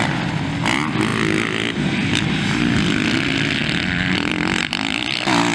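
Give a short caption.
Motocross dirt bikes racing past, engines revving up and falling back over and over as the riders work the throttle through the jumps and turns, with more than one bike heard at once in places.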